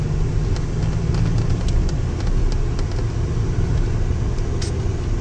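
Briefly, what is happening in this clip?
Car driving, heard from inside the cabin: a steady low rumble of engine and road noise.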